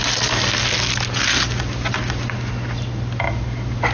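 Rustling and crinkling of a vinyl record's inner sleeve as the record is slid out and handled, fading after about a second and a half. A few light clicks and taps follow, over a steady low hum.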